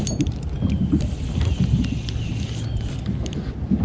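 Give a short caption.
Low, uneven rumble of wind and water noise on the microphone of a plastic fishing kayak, with scattered light clicks and knocks as a spinning reel and its line are handled.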